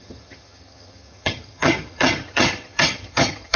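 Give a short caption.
Hammer driving nails into wood: a single knock.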